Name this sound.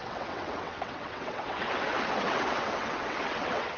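waves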